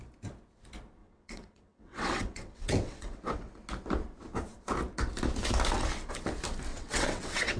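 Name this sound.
shrink wrap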